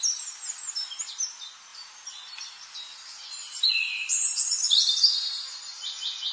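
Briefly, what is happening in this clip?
Songbirds singing in a background nature recording.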